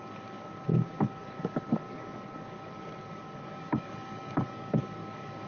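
Computer mouse and keyboard clicks, about nine short sharp clicks scattered through, several in quick succession, over a steady faint hiss and hum.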